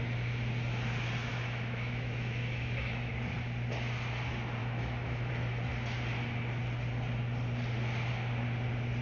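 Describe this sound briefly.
A loud, steady low hum.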